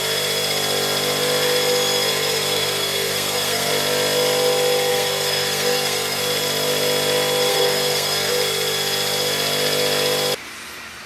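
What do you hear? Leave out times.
Belt grinder running steadily, with a metal knife-handle fitting being ground on its belt.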